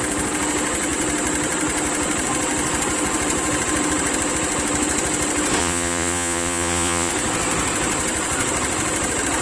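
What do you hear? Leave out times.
Diesel bus engine idling steadily, with a steady high-pitched whine above it.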